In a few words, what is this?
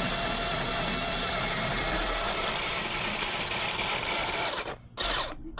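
blender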